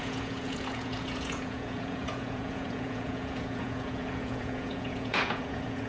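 Garlic butter sauce simmering in a stainless steel frying pan, a steady sizzling hiss over a low steady hum. About five seconds in comes a single sharp clink.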